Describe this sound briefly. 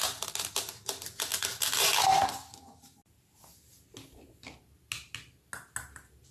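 Knife cutting through fresh fruit and vegetables.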